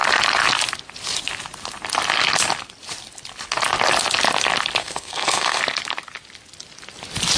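Clear and white slime studded with blue glitter beads squeezed and pulled by hand, giving crinkly, crackling squishes in about four bursts with short pauses between them, and a quieter spell about two-thirds of the way through.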